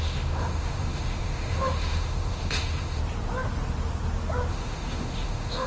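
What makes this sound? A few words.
birds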